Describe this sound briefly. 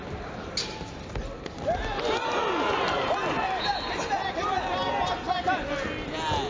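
Wrestling shoes squeaking on a wrestling mat during a scramble.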